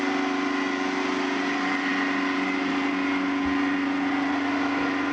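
AMR500 car supercharger repurposed as a fish-pond aeration blower, spun by an electric motor on an inverter set near 24 Hz. It runs with a steady, quite loud whine, louder because it is spinning faster.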